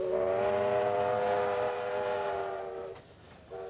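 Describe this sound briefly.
Steam whistle of a 2-8-0 Consolidation steam locomotive.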